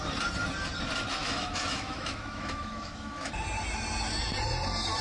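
A tractor and its trolley rattle and clank over a rough dirt track, over a steady diesel engine rumble. About three and a half seconds in the knocking drops away and the engine rumble grows louder as the tractor comes close.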